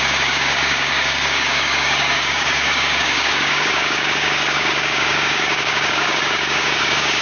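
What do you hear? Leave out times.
Large band sawmill running, a loud steady machine drone from its drive.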